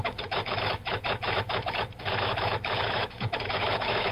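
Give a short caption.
IBM Correcting Selectric electric typewriter typing rapidly, its typeball striking the paper in a fast stream of clacks.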